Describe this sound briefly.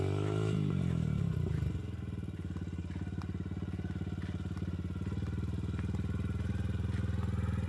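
Yamaha TTR150 mini dirt bike's single-cylinder four-stroke engine running loud through an aftermarket sport exhaust.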